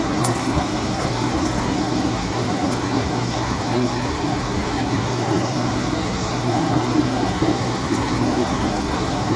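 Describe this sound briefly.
Steady low hum and hiss of room noise, with a few faint small clicks.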